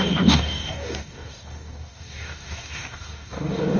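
A dog growling during rough play with puppies: a low, pulsing growl in the first half second, quieter for a couple of seconds, then another growl near the end.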